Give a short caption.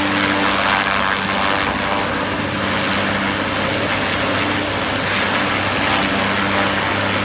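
Helicopter running steadily: a loud, even drone with a few steady low tones from the rotor and engine.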